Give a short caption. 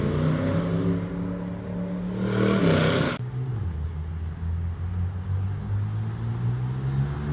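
Porsche 911 flat-six accelerating hard past, the revs climbing several times and dropping sharply at each gear change, over steady city traffic noise.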